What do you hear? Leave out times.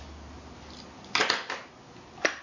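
Orange rotary-dial telephone being dialled: the dial clicks and rattles as it is wound round and runs back, digit after digit.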